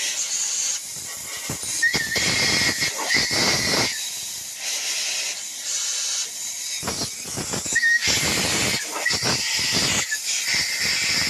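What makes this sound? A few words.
hiss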